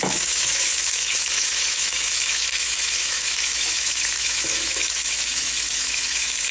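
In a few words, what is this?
frying fish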